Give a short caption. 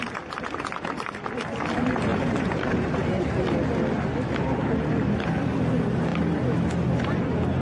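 A rifle drill squad's boots stamping on pavement in unison.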